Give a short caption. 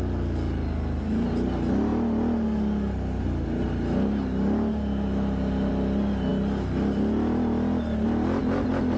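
Can-Am Outlander XMR 1000 ATV's V-twin engine running as it is ridden, its pitch rising and falling again and again with the throttle.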